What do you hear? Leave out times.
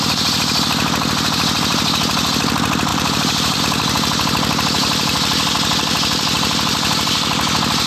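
Homemade engine-driven circular saw bench ripping a johar log.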